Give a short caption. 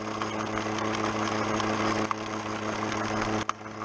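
Small jaw crusher running: a steady machine hum with a dense, fast crackle of stone chunks being cracked between the toothed jaws.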